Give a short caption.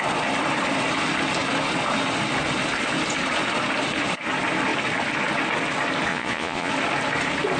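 Malatang broth boiling hard in a stainless steel pan.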